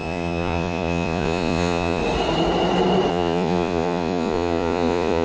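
R160 New York City Subway train pulling out of the station and gathering speed. Its motors whine, rising in pitch over the rumble of the wheels and cars, and the sound grows louder as it accelerates.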